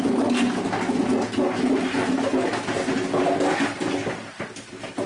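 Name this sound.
apples falling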